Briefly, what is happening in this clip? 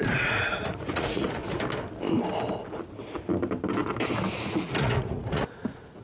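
A man grunting and breathing hard with strain, over and over, as he lifts and holds a heavy wall-mount tankless water heater in place. Scattered knocks and bumps from the unit being handled against the wall.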